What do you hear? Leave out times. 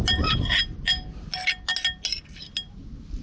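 Metal spoon clinking and scraping against a ceramic bowl as salad is spooned out onto a plate.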